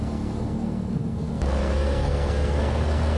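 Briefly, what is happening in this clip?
BMW F800GS parallel-twin motorcycle engine running under way on a gravel road, with wind on the microphone.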